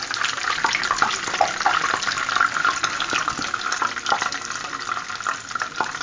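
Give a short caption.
Pişi dough pieces deep-frying in a pan of hot oil.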